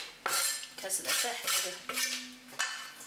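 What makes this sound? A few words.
chopping board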